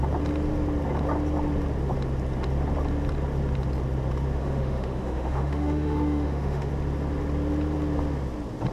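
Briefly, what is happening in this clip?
Jeep Grand Cherokee engine running at low speed as it climbs a rocky dirt trail, with small scattered clicks and knocks from the tyres and chassis over stones.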